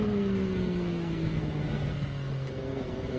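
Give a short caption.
2022 MV Agusta Dragster 800 RR's 798 cc inline three-cylinder engine, heard from the rider's seat through its Fresco Trio Corse exhaust fitted with a dB-killer, pulling the bike along at road speed.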